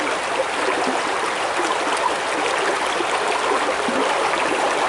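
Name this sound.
stream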